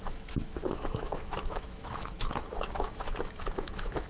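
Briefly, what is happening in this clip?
Close-miked eating of ramen noodles.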